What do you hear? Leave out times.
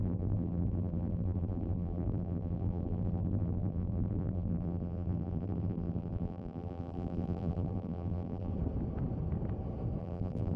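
A Dodge Ram's 24-valve 5.9-litre Cummins turbo-diesel and road noise, heard from inside the cab while driving, on a test drive of a freshly rebuilt 47RE automatic transmission.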